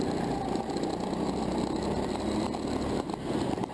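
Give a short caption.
Go-kart engine running hard, heard from a camera mounted on the kart.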